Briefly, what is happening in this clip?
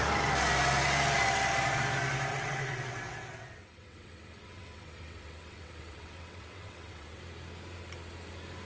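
Massey Ferguson 6465 Dyna-6 tractor engine running under load while pulling a cultivator through the soil, with a steady whine over the engine note. It gets louder as the tractor passes close by, its whine falling in pitch as it goes.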